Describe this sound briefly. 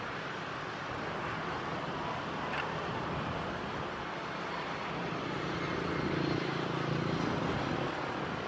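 Kobelco tracked excavator's diesel engine running while it digs, its note swelling several times as the bucket works, over a steady mechanical noise.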